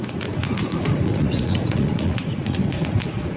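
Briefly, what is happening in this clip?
Wood campfire burning, with constant crackling and sharp pops and snaps over the low rush of the flames. A few faint bird chirps come through now and then.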